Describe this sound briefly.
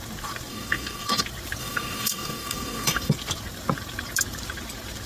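Pakoras sizzling in hot oil in a frying pan, with metal tongs clicking and scraping against the pan as the fritters are turned.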